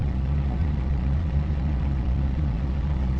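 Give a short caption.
Compact tractor's engine idling steadily.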